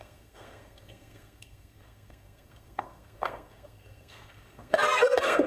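A few small clicks, then a person coughing loudly for a little over a second, about four and a half seconds in.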